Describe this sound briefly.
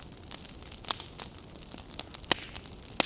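Fire burning.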